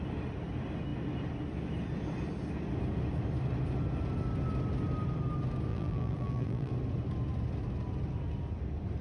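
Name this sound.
subway train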